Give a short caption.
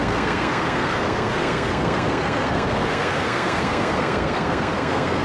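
Freefall wind on the camera microphone: a loud, steady rush of air as a tandem skydiving pair falls.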